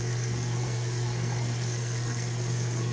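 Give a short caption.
Bathroom sink tap running steadily while a face cleanser is rinsed off with splashed water.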